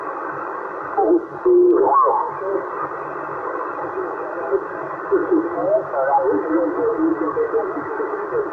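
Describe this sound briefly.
Yaesu transceiver receiving on the 27 MHz CB band as its frequency is tuned: steady, narrow, muffled band noise with faint, garbled voices of distant stations drifting in and out.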